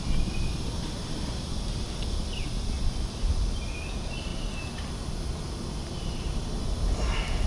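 Outdoor background: a steady low rumble with short, faint bird chirps now and then.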